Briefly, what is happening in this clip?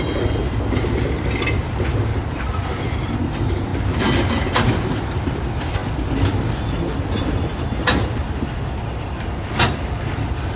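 Freight train of box wagons rolling slowly past on steel rails: a steady low rumble of wheels, broken by a few sharp clanks and wheel clicks.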